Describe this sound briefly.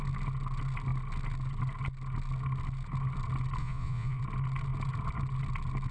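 Steady rolling and wind rumble from a mountain bike ridden fast down a dirt and gravel trail, picked up by a camera mounted on the bike or rider.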